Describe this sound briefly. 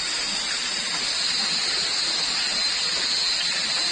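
Steady high-pitched chorus of night insects in tropical forest.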